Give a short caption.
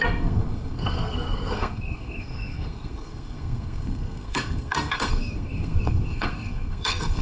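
Metal spatula clinking and scraping against a glass baking dish while a baked broccoli casserole is cut and lifted out.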